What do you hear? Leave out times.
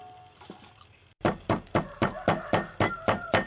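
Steel cleaver striking garlic on a thick wooden chopping block: about a dozen separate, spaced whacks on the whole cloves.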